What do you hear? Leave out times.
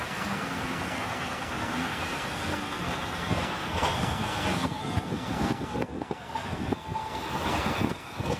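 Traffic noise on a wet road with a low, uneven rumble, as an Alstom Citadis 302 low-floor tram approaches slowly.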